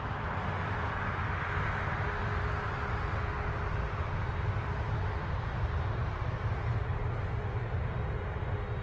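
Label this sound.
jet engine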